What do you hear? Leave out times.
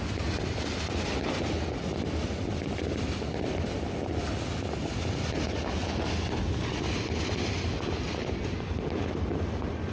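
Many fireworks and firecrackers going off at once all around, a continuous dense crackle of overlapping pops and bangs with no pause.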